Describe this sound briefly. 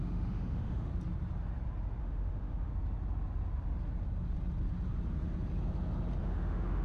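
A 2015 Ford F350 dually's turbodiesel V8 idling steadily with a low, even rumble, with rustling noise over it.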